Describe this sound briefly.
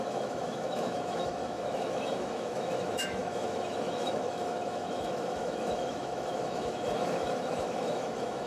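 Two-barrel Probat sample coffee roaster running: a steady machine hum with a constant tone, and the beans rattling as they tumble in the drums, about four minutes into the roast while they change colour and before first crack.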